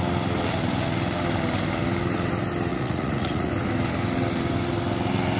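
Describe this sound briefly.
Walk-behind rotary lawn mower with a small petrol engine running steadily while cutting tall, thick grass; the engine note wavers a little as the blade takes the load.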